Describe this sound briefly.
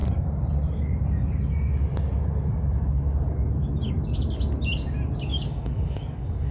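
Small birds chirping a few times over a steady low outdoor rumble.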